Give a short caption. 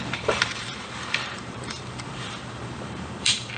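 Handling noise from a small plastic pocket transistor radio as its case is slid off and the chassis is held and worked: a few sharp clicks and taps.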